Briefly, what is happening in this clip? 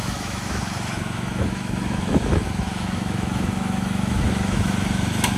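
The Briggs & Stratton 11-horsepower engine of a John Deere 111 riding mower running steadily while the mower drives over grass.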